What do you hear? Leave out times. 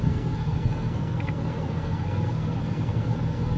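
Vehicle engine running with a steady low hum that grows slowly louder.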